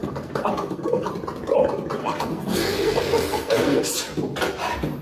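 Live beatboxing by one performer: a continuous run of mouth-made sounds with a few sharp clicks.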